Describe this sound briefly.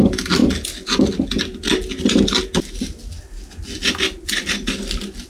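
Irregular knocks, taps and scraping from hands-on work on an old 5-ton hydraulic jack, with many short clicks and a few louder knocks.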